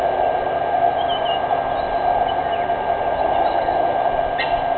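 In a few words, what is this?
bird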